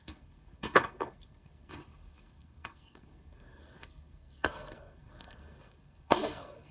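A hard dog treat crunching between teeth: a few separate sharp crunches close to the microphone, the loudest about half a second in, with quiet gaps between.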